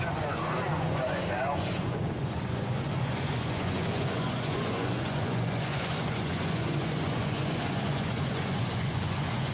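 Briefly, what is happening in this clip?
Demolition derby car engines running steadily together, with voices shouting over them.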